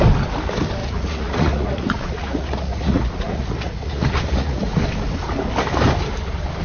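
Wind buffeting the microphone aboard a small boat at sea, a steady rough rumble with scattered knocks and thumps from the boat.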